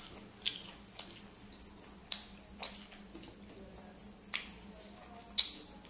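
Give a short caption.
Eating with the hand: fingers mixing and picking up rice and soya-chunk gravy on a plate, with irregular short clicks of chewing and lip smacks. A steady high-pitched trill and a low hum run behind it.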